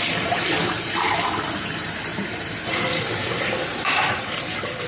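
Kitchen tap running steadily into a stainless steel sink as a drinking glass is filled. About four seconds in, a sharp knock as the glass is set down on the countertop.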